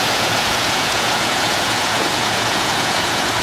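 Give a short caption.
Steady rush of water spilling over a low concrete weir.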